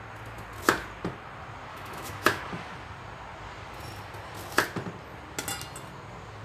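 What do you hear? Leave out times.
Kitchen knife slicing carrot and cherry tomatoes, the blade knocking on a wooden chopping board.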